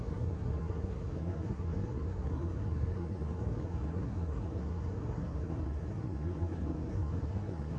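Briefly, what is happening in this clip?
Steady cabin noise of an Airbus A320-200 in flight: engine and airflow noise, a constant low drone with a faint steady tone in it.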